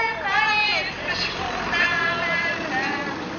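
Voices singing a hymn, with long held, wavering notes, over a steady low background noise of the crowd and street.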